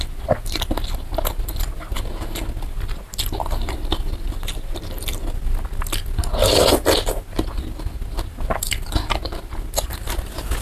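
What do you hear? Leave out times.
Close-miked eating sounds: a person chewing and slurping glass noodles and bean sprouts in broth.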